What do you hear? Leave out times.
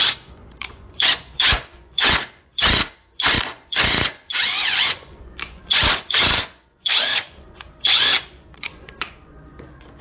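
Power drill run in dozens of short trigger bursts.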